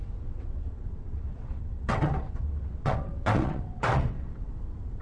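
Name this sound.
truck side stakes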